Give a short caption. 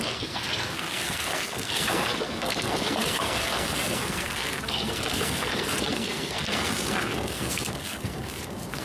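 River water splashing and trickling as bulrushes are cut and lifted from the water, mixed with the rustle of the wet rush stems.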